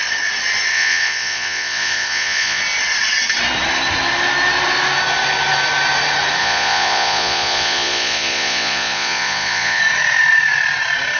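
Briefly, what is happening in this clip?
Handheld electric circular saw cutting wooden planks, the motor running loud under load with its pitch sagging as it bites.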